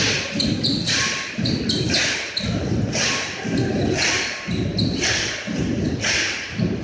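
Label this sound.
crowd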